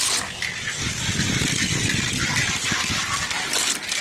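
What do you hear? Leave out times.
Weighted Hot Wheels Rodger Dodger 2.0 die-cast car rolling down a gravity race track: a steady rushing rattle of its small wheels on the track, with scattered clicks and knocks as it runs over the track joints.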